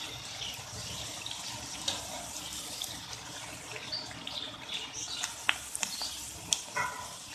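Stuffed kachoris deep-frying in hot oil in a karahi: a steady sizzling hiss of bubbling oil, with a few sharp clicks about five and a half and six and a half seconds in.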